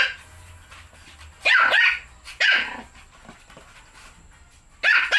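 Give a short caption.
Japanese Spitz puppy barking in play at a kitten: short, high-pitched yaps, one or two at a time.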